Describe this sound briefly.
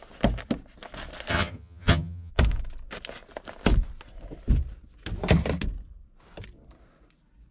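Irregular thunks, knocks and scrapes of sheet metal as the access panel of a Rheem air handler is worked loose and pulled off to open up the evaporator coil.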